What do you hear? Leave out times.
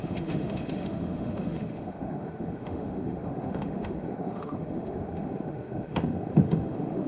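Gas camp-stove burner running with a steady rushing flame under a pot of boiling water, with a few sharp clicks.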